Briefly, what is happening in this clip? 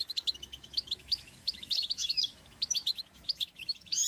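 European goldfinches calling together in a dense, rapid twitter of short high chirps, with no pause. These are the excited mating and readiness calls of goldfinches.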